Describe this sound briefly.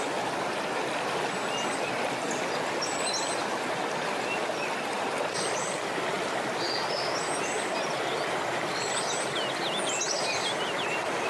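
Steady rush of running water, like a stream, with short high chirps scattered over it throughout.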